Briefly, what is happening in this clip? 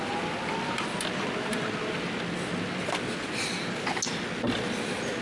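A few sharp clicks and taps from hand work in an engine bay as the bolts of a thermostat housing are handled and fitted.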